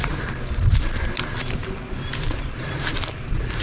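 Footsteps on dry eucalyptus leaf litter: irregular crunches and crackles of leaves and bark underfoot.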